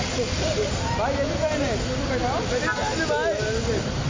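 Several people's voices talking indistinctly over a steady low rumble, with a thin high whine that drops out and comes back.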